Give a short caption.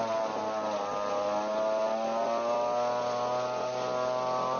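Petrol hedge trimmer's small engine running at high revs, its pitch rising and dipping again and again as the blades cut through hedge branches.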